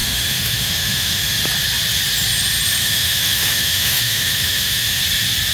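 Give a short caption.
Steady outdoor chorus of insects droning at two even pitches, with a low rumble underneath and a few faint ticks.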